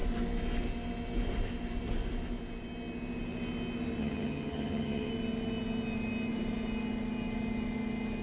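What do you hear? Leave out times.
MAN Lion's City G NG313 CNG articulated bus heard from inside: the natural-gas engine and Voith automatic drivetrain run at one steady pitch under a thin, high whine.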